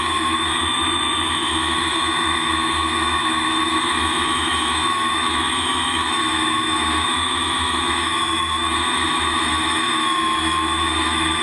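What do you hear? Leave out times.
Multirotor drone's brushless motors and propellers whining steadily, as picked up by the onboard camera.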